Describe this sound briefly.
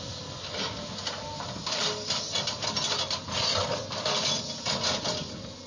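SANY SY215 hydraulic excavator's diesel engine and hydraulics running steadily under digging load, the drone rising and falling in pitch as the arm works.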